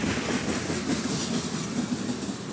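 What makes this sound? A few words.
freight train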